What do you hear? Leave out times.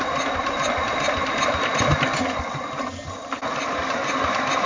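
Stationary single-cylinder diesel engine starting up.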